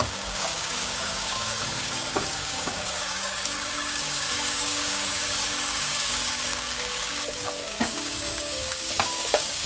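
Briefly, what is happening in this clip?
Fried rice stir-frying in a nonstick wok.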